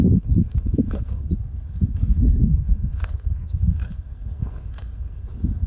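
Hand sickle cutting through bunches of horseweed stems, with irregular rustling and snapping of the leafy stalks as they are grabbed and cut.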